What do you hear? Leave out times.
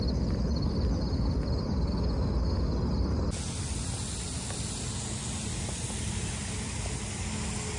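Wind rumbling on the microphone while walking outdoors.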